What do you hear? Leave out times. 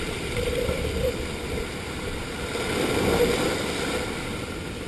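Small waves washing in over a flat coral-rock shoreline: a steady wash of surf with three stronger surges as waves break and run in.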